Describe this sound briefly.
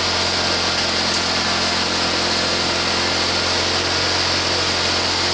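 Honda EU2000i inverter generator's small single-cylinder four-stroke engine running at a steady speed with a low, even hum. It runs normally while its AC outlets give no power.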